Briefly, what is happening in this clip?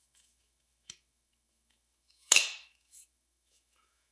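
Maxace Titanis folding knife with a CPM-3V blade.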